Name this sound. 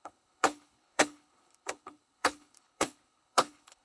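chopping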